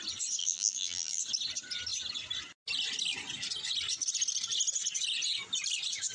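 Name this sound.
budgerigar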